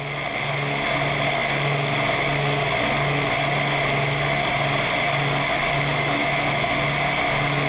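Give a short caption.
Piston engines of a four-engined Avro Lancaster bomber running steadily, heard from inside the cockpit as a loud drone with a slow, regular throb as the engines beat against each other.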